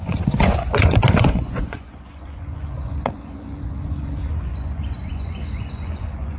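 Handling noise as a phone camera is swung round: a loud rustling, knocking burst a second or two in, then a single click, over a steady low rumble. Near the end a bird gives a quick series of about six repeated high notes.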